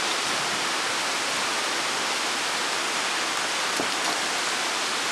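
Steady, even hiss with no pitch or rhythm, and a faint click about four seconds in.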